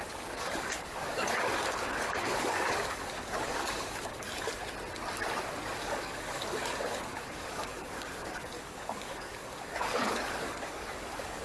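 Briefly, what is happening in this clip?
Sea water lapping and sloshing gently among the concrete tetrapods of a breakwater, with a few short slaps.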